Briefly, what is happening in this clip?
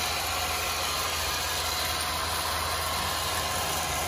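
Steady, engine-like idling hum from RC model machinery.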